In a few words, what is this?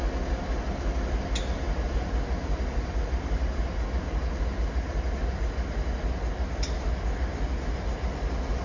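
freight train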